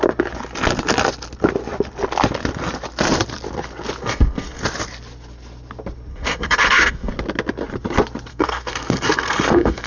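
Hands handling and unwrapping sealed trading card boxes: crinkling and tearing plastic wrap and foil packs, with sharp knocks as cardboard boxes are set down on the table.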